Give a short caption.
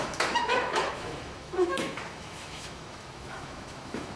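Loaded convertible hand truck, laid down as a four-wheel dolly, pulled across a concrete floor and up over a raised lip, with wheels rolling and bumping and the load thunking.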